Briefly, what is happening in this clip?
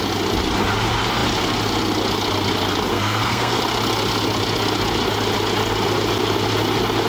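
Large truck-mounted wood chipper running steadily under load with its crane grapple feeding a log into the infeed: a constant engine drone with a low steady hum.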